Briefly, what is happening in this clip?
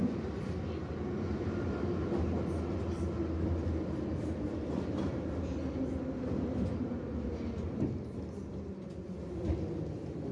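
Inside a Soviet-built 81-717 ('nomernoy') metro car running through the tunnel: a steady loud rumble of wheels on rail, with clicks from the rail joints.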